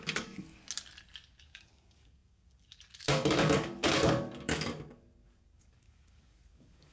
Sound effects > Objects / House appliances
ice cubes in metal sink
The sound of a handful of ice cubes being dropped into a metal sink in various ways
cube, sink, ice, metal